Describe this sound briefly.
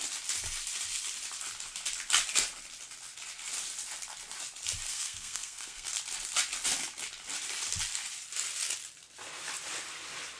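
Trading-card pack wrappers crinkling and rustling as packs of 2020 Panini Select soccer cards are ripped open by hand, with a few soft knocks against the table.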